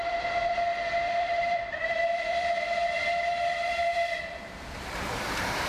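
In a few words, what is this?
steam train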